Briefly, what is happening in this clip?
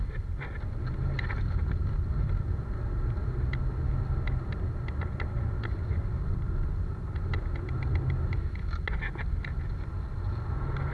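Toyota Celica GT-Four ST205's turbocharged four-cylinder engine running as the car drives over snow, heard from inside the cabin, with many short sharp clicks and rattles over the steady rumble.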